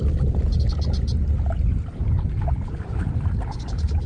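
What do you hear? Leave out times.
Water sloshing and splashing as a person wades waist-deep through floodwater, dragging a woven net fish trap and a bamboo fish basket.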